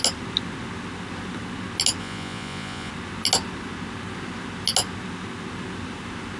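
A computer mouse clicked four times, about a second and a half apart. Each click is a quick pair of snaps as the button is pressed and released.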